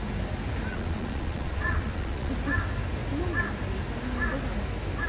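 A crow cawing five times in an even series, a little under a second apart, starting about two seconds in.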